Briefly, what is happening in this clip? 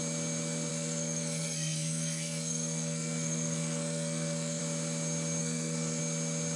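Wood screws being driven by hand with a screwdriver into oak to fasten metal brackets, a rubbing, grinding sound of screw turning in wood.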